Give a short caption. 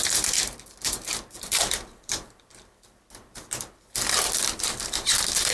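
Trading cards being slid and flipped against one another.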